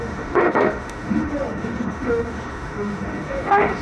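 Air-band radio channel between transmissions: a low steady hiss, broken by a short double burst about half a second in and a brief snatch of voice near the end.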